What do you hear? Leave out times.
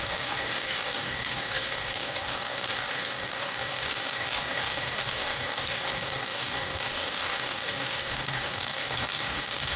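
Frozen gyoza frying in a pan.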